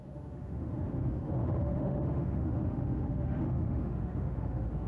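Car cabin noise at night: a steady low rumble of engine and road, fading in over the first second.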